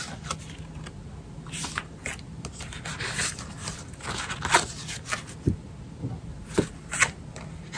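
Paper die-cut shapes and thin translucent sheets being handled and shuffled: faint rustling and sliding of paper, with a few short, sharper crinkles.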